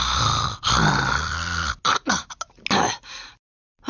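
A boy snoring in deep sleep, voice-acted: two long, loud snores, then a run of short broken snorts and mouth sounds about two seconds in as he stirs, and a brief voiced grunt near the end.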